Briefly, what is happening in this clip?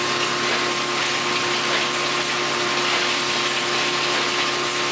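Industrial plastics-processing machine running steadily: an even hiss over a constant hum, with no pauses or changes in speed.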